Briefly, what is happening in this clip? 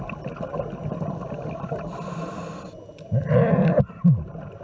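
Scuba regulator breathing heard underwater.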